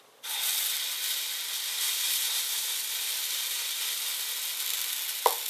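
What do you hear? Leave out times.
Rice-flour pancake batter sizzling in hot oil in a stainless frying pan.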